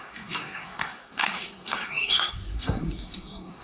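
Footsteps on a dirt forest path, about two steps a second, with short bird chirps about halfway through and a brief low rumble a little before three seconds in.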